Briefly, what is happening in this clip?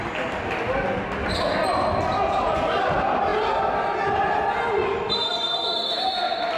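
Indoor basketball game in a large, echoing gym: a ball bouncing on the hardwood court under a steady mix of players' and spectators' voices.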